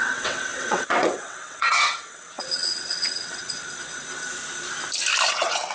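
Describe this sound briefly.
Tea being made: a steady hiss from the gas burner under a saucepan of water, a few sharp clinks and knocks of spoon and tin.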